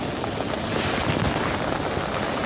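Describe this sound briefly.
Heavy rain falling steadily on an umbrella overhead and on the water.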